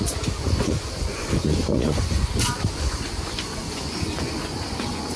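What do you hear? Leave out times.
Irregular low thumps and rustling of a handheld phone being carried while walking along a stone path, with faint outdoor background.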